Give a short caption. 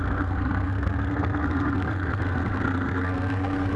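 Off-road vehicle's engine running steadily at low speed, heard close up from on top of the bonnet.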